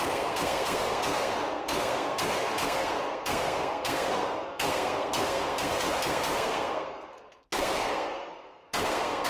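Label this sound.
pistol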